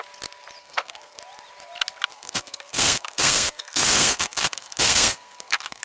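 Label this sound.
cordless ratchet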